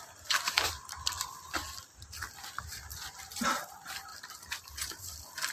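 Footsteps crunching through dry fallen leaves and twigs, with irregular crackles and rustles.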